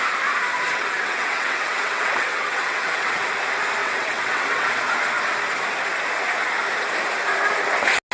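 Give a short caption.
Water rushing through an enclosed waterslide tube as a rider slides down it, a steady, even rush.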